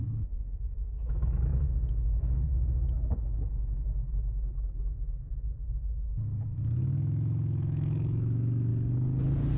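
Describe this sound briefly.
Motorcycle engines heard from the rider's bike-mounted camera.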